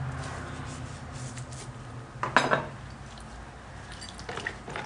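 Small metal hub parts clinking and knocking against a plastic tub as they are washed in gasoline. The loudest clink comes about two and a half seconds in, with lighter clicks near the end, over a low steady hum that fades out about three seconds in.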